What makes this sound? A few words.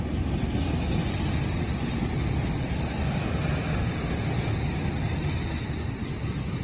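freight train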